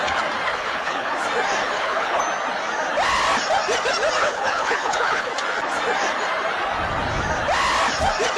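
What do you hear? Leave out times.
People laughing hard, one after another, with a few abrupt switches from one laugh to the next.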